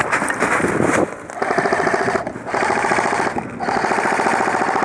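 Airsoft rifle firing on full auto in three rapid bursts, the last the longest, from about one and a half seconds in.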